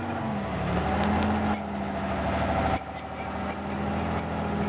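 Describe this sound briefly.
Engine of a tracked, stretched armoured-personnel-carrier limousine running as the vehicle drives, its pitch rising and falling repeatedly as the revs change.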